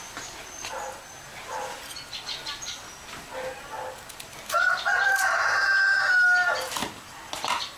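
A rooster crows once, a single long call about four and a half seconds in that lasts some two seconds and drops at the end. Around it come a few light clicks and knocks.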